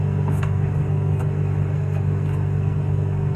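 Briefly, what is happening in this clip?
Steady low hum of a kitchen fan, with a few faint clicks of wooden chopsticks against the pan as glass noodles are lifted out.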